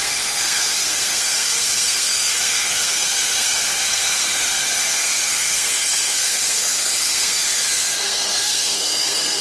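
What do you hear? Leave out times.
Electric power tool working metal: a loud abrasive hiss over a steady motor hum. It eases off and bites in again several times.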